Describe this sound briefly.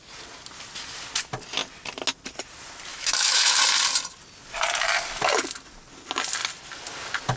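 Hands handling a hard plastic case and the small jars inside it: a string of clicks, knocks and clinks as it is set down and its lid opened. Later come two short rushing noises.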